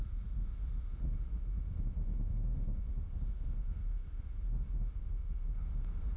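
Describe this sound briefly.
Wind buffeting an outdoor microphone.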